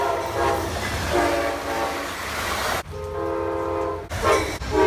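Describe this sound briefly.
A series of diesel locomotive air horn blasts, each a chord of several notes, some short and some long, over the low rumble and wheel clatter of passing trains. Most come from Amtrak GE P42DC Genesis passenger locomotives.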